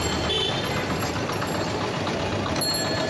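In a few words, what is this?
street traffic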